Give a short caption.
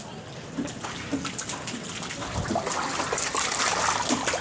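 Water trickling and splashing.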